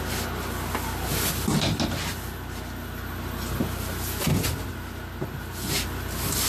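Knocks and thumps from a camper dinette booth's seat boards and cushions being handled and shifted, with two sharp knocks about one and a half seconds in, a louder thump about halfway, and rustling near the end.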